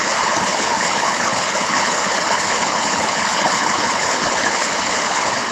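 Small woodland waterfall: stream water splashing down over rock ledges in a steady rush, fading out near the end.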